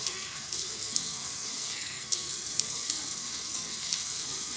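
Tap water running steadily into a sink while a face is rinsed with the hands; the water shuts off at the very end.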